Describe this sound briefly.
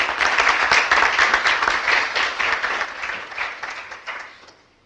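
Council members applauding in the chamber.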